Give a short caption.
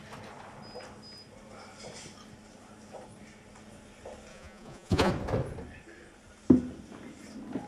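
A snack vending machine being used.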